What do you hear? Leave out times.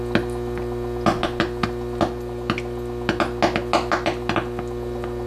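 Sharp little pops, irregular and sometimes in quick runs, as gas bubbles coming up through a water-filled jar are lit by a lighter flame held at its mouth. A steady hum underlies them.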